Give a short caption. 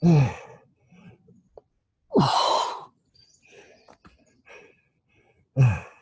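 A man breathing hard and grunting with effort during a high-intensity set of push-up bird dogs.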